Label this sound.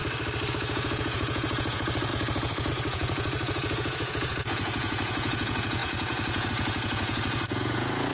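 ATV engine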